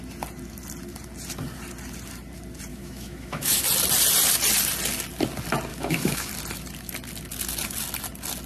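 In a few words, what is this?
plastic bag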